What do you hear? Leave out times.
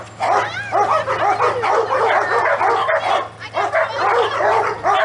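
Dogs barking and yipping without a break, the calls crowding one another.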